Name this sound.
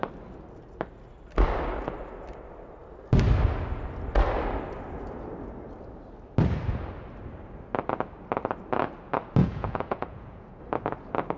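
fireworks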